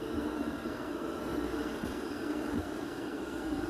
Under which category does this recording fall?
Sound effects > Vehicles